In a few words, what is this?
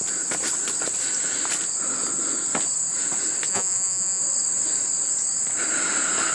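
insects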